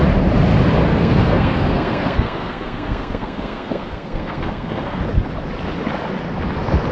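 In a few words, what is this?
surf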